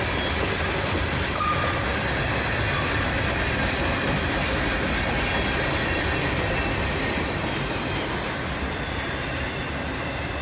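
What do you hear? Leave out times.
CN mixed freight train of tank cars, an autorack and boxcars rolling past close by, with a steady sound of steel wheels running on the rails.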